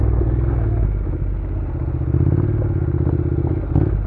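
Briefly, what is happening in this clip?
Honda NC700's parallel-twin engine running steadily as the motorcycle rides along a gravel track.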